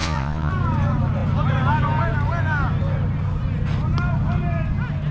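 Players' shouts carrying across a softball field during a live play, with a couple of sharp knocks. A steady low hum runs underneath and grows louder near the end.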